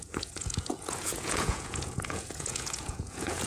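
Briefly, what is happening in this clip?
A hand squeezing and crumbling clumps of grey dirt mixed with water in a metal bucket, making an uneven, continuous run of sharp little clicks and gritty rustles.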